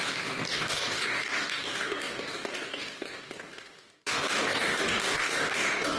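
A small audience applauding, hand claps dense at first and thinning out. The clapping cuts off suddenly about three and a half seconds in, then starts again at full strength a moment later.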